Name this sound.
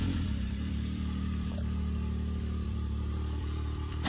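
UTV engine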